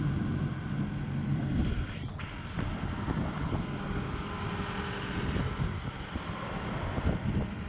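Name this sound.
crane engine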